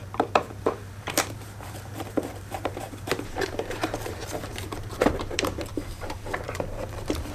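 Scattered plastic clicks and knocks from a BMW E30's engine-bay fuse box being taken apart: a screwdriver working at its screws, then the hard plastic top being rocked loose and lifted off its base. The sharpest knocks come about one and a half seconds in, about five seconds in, and near the end.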